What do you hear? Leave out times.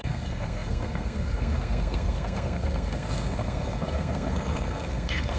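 A metal spoon stirs vegetables in a clay pot of simmering broth, knocking and scraping against the pot now and then.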